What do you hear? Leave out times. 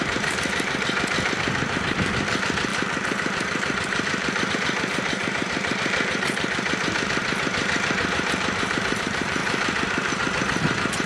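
Engine of a pond-draining water pump running steadily, a fast, even chugging that does not change.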